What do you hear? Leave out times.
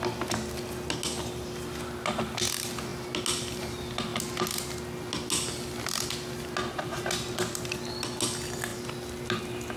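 Ratchet wrench with a 10 mm socket clicking in short, irregular runs as it cracks loose the camshaft bearing-cap bolts on a Ford 5.4L three-valve cylinder head, a quarter turn at a time.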